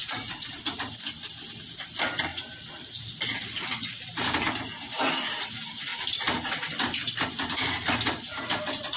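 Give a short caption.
Hot cooking oil in a wok sizzling steadily, with many small crackles and pops.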